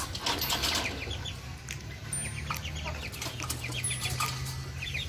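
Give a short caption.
Rooster rustling its feathers and shifting against the hands holding it while its beak is held open for oral drops, with a few short clucks.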